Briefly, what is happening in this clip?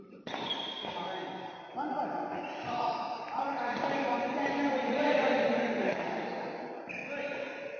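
Badminton rally in a large echoing indoor hall: rackets striking the shuttlecock and players' footsteps on the court, under steady voices of players and onlookers.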